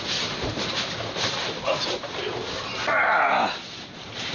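Rustling, scraping and handling noise of a fabric upholstery cover being tugged over a foam cushion, with a louder rush of sliding fabric about three seconds in.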